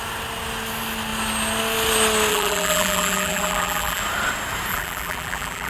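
Skysurfer 1400 RC plane's electric motor and propeller droning faintly at a distance, swelling louder for a second or two as it passes, with its pitch sliding slightly down, then easing off.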